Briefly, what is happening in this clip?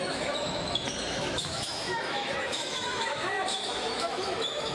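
Basketball game sounds in a gym: a ball bouncing on the hardwood floor under indistinct shouting and chatter from players and spectators, echoing in the large hall.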